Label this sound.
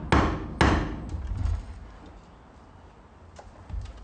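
handsaw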